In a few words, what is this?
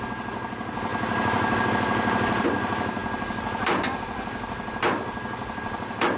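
sledgehammer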